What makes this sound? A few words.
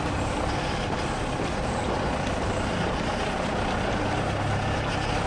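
car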